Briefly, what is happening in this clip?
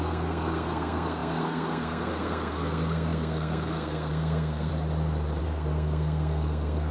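Diesel engine of a loaded Mitsubishi Fuso Fighter FM 517 truck-and-trailer running hard as it climbs a grade, its low drone growing louder as it draws near and passes close.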